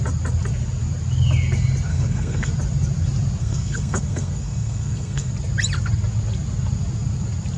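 A few short, high-pitched animal chirps. One falls in pitch about one and a half seconds in, and the loudest rises sharply just before six seconds. Under them run a steady low rumble and a constant high hiss.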